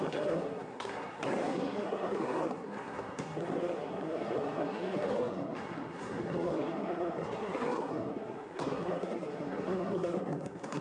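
Skateboard wheels rolling back and forth on wooden ramps, the rolling swelling and fading every couple of seconds, with a few sharp clacks of the board.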